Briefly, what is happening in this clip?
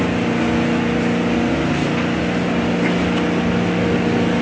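A steady low hum made of several fixed tones, unchanging throughout.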